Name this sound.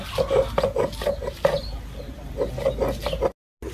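grinding stone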